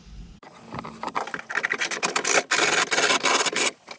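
Rust being scraped and rubbed off a steel engine bed, an uneven rasping scrape that starts about half a second in and grows louder.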